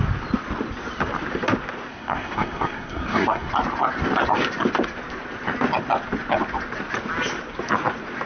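Several pigs grunting and squealing in short calls as they jostle to eat at a feed trough, with a thick cluster of calls about three and a half seconds in and another around six.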